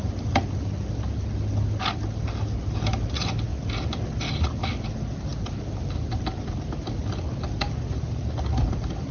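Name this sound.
hand handling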